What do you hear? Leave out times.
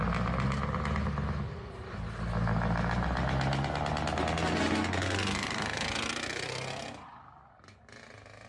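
Scania V8 truck engine pulling a loaded low-loader trailer past at close range, its exhaust note stepping and rising in pitch under heavy throttle.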